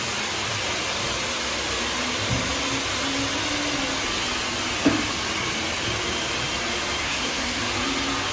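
Hair dryer running steadily: an even rushing hiss over a low motor hum, with a couple of light knocks.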